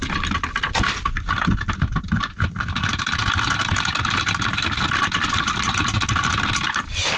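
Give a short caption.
Clicks, knocks and rattles of hands and tools working on toilet cistern fittings and pipework.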